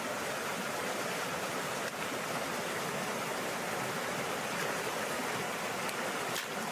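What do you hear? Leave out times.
Steady rush of a rocky stream flowing fast over stones, with a few faint ticks now and then.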